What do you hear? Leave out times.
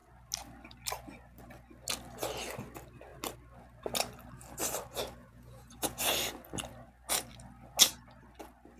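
Close-miked mouth sounds of a person eating rice and fish by hand.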